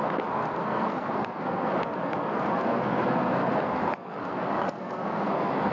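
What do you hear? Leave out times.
Steady rain falling on leaves, a gravel path and a puddle: a constant hiss with scattered sharper drop taps.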